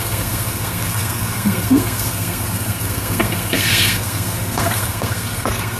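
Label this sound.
stirring pan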